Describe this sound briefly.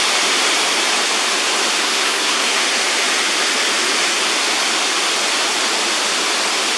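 Waterfall: water pouring down a rock face and splashing, a steady, even rushing.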